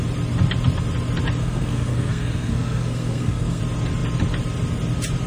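Steady electrical hum with a thin high tone over it, and a few faint light clicks.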